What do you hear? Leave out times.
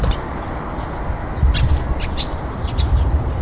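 Magpie chattering.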